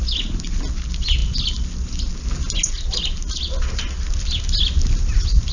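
Small songbirds at a winter bird feeder giving many short, high chirps in quick succession over a steady low rumble, with one sharp click about halfway through.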